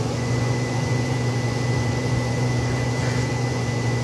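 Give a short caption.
Hyundai Kona engine idling steadily with its climate-control fan running, kept going by a remote starter's Stop&Go function.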